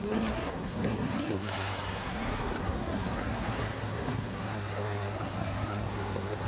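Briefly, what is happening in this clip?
Small drone's electric motors and propellers running steadily in flight: a loud, steady low hum with higher whining tones, and wind rushing over the on-board microphone.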